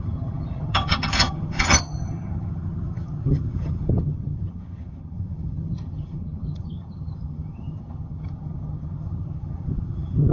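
Metal hitch pin being worked into the pin hole of a steel hitch receiver: a few sharp metallic clicks about a second in, ending in a clink with a short ring, then low handling rumble and faint scattered ticks as the pin is pushed through.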